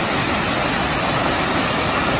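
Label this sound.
stream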